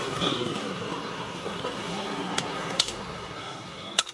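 An electric power tool's motor running steadily, then fading and stopping about three and a half seconds in, with three sharp metal knocks near the end.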